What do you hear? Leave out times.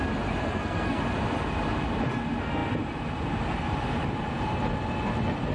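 Wheels of the Shatabdi Express's LHB passenger coaches running over rail joints and station pointwork as the train pulls out of the station, a steady loud rumble with clickety-clack.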